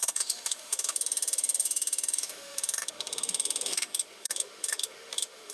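Hand carving chisel cutting and scraping into wood in short strokes: fast runs of chattering clicks with squeaky scraping, thinning to scattered clicks in the second half.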